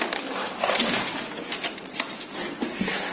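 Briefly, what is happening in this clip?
Paper rustling and handling noise from sheets being moved.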